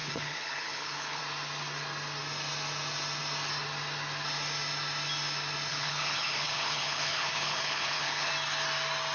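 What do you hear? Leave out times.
Hand-held hair dryer running steadily as hair is blow-dried over a round brush, a constant rush of air with a steady whine.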